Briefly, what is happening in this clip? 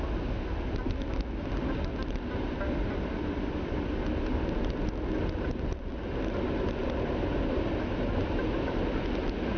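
Steady low rumble of a car driving on a snow-covered road, heard from inside the cabin: engine and tyre noise.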